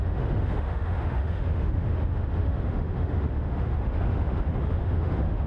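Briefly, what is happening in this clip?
Motorcycle cruising at highway speed: steady wind rush over the microphone with the engine's even drone beneath it.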